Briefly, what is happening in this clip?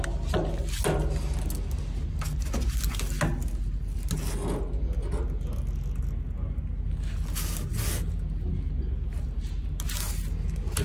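Scattered scrapes and clicks of a gloved hand working around a truck's DEF line heater connector.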